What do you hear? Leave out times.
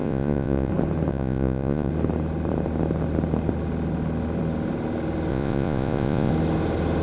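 Grumman AA-5A Cheetah's four-cylinder Lycoming engine and propeller running steadily, heard from inside the cockpit.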